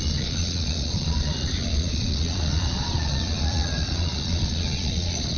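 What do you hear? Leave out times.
Early-morning tropical outdoor ambience: a steady high-pitched insect chorus with scattered short bird chirps over a low background rumble.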